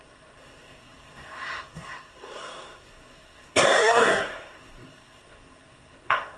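A person clearing their throat and coughing: soft rasps about one and a half seconds in, one loud cough a little before halfway, then two short, sharp coughs near the end.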